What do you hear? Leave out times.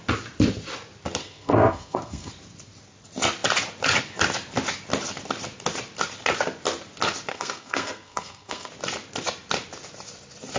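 A deck of tarot cards being shuffled by hand: a long run of quick, soft card slaps and flicks.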